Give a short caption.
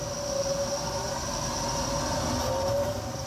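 A vehicle running: a steady rumble with a held whine and tones that slowly rise and fall in pitch.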